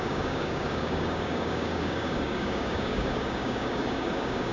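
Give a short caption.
Car interior noise while driving on a wet, slushy road: steady engine and tyre hiss heard inside the cabin as the car pulls away from a stop.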